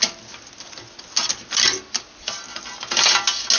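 Handling noise: a handful of short clicks and knocks at irregular intervals as parts and wires of a TV's CRT assembly are handled.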